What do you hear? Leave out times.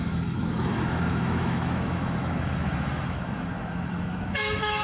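Military cargo trucks' diesel engines running steadily as they drive past.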